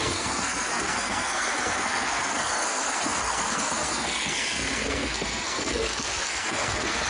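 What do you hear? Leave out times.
Small woodland brook running, a steady rush of water.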